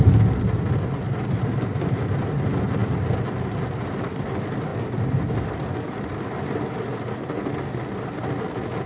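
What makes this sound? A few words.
thunder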